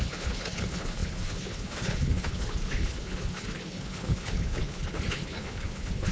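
Electric wet grinder running steadily, its stone roller churning red chilli paste in a steel drum, with a low rumble throughout. Occasional short scrapes and knocks of a spoon in an aluminium pot.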